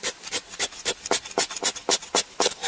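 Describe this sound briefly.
A cleaver slicing lemongrass stalks into thin rings on a wooden chopping block.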